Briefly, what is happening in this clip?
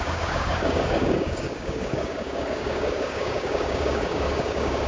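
Diesel railcar running along the track.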